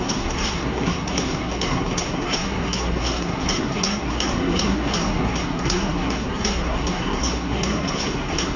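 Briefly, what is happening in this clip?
Kinetic drawing machine running: a swinging marker ticks against the paper in a rapid, even rhythm over a steady mechanical hum.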